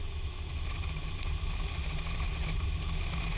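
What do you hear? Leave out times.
Wind rushing over the microphone and low road rumble from a moving vehicle, with a few scattered ticks.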